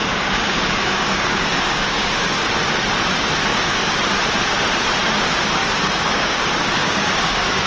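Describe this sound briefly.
Small stream cascade rushing steadily over rock ledges into a pool, an even, unbroken sound of falling water.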